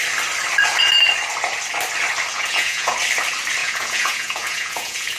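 Raw peanuts tipped into hot oil in a steel kadhai, the oil sizzling steadily, with sharp metal clinks about a second in. Then a metal spatula stirs and scrapes the nuts around the steel pan while the frying sizzle goes on.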